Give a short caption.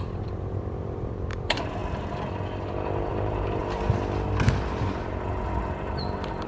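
Automatic garage door operator running steadily as the door is driven open by the remote.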